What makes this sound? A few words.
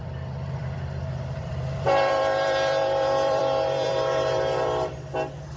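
train horn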